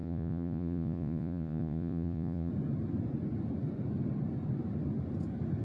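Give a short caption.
Steady low roar inside the cabin of a Boeing 787 airliner in flight: engine and airflow noise. Its tone shifts slightly a few times along the way.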